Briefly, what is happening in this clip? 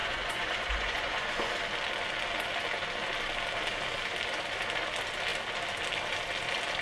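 Neypathiri, a rice-flour flatbread, deep-frying in hot oil on high flame, with a steady sizzle.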